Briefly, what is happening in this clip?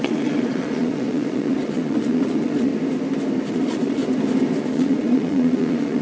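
Oil paint being brushed onto a linen panel with a long flat brush.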